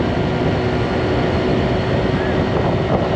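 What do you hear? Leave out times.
Honda Click 160 scooter's single-cylinder engine running steadily under way, with steady wind noise over it.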